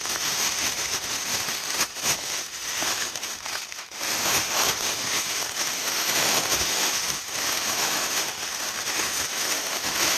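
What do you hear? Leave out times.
Thin white tissue paper crinkling and rustling as hands unwrap and crumple it.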